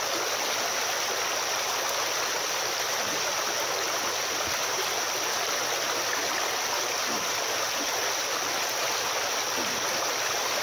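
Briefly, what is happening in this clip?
Shallow creek water rushing and babbling steadily over rocks and around a wader's legs.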